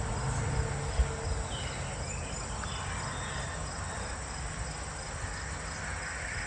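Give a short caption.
Crickets trilling in a steady, fast-pulsing high chorus, with scattered short chirps above them.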